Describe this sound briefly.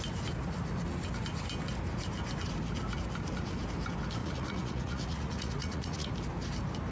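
Toothbrush scrubbing soap and grime out of the crevices of an aluminum mesh alloy wheel: rapid scratchy strokes of bristles on metal.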